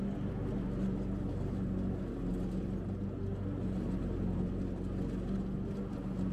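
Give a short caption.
Cub Cadet zero-turn riding mower's engine running steadily while mowing, a constant loud drone.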